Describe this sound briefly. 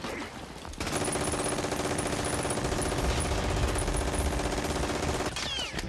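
Battle gunfire: scattered shots and impacts.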